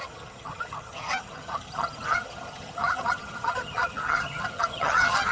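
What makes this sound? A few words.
bird flock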